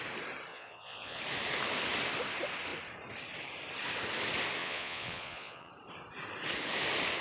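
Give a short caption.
Choppy lake waves washing and lapping.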